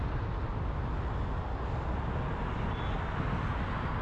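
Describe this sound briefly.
Car driving with steady engine and road noise throughout.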